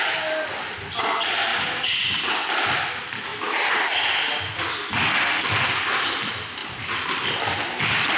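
Squash rally: the rubber ball repeatedly smacking off rackets and thudding against the court walls, a sharp impact every half second or so, with short squeaks from the players' shoes on the wooden floor.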